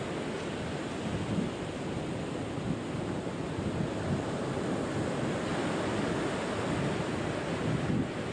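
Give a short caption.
Ocean surf: waves breaking and washing in as a continuous rush that swells and eases slightly.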